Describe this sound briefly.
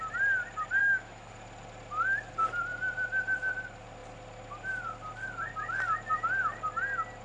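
A person whistling a run of short rising and falling notes and trills.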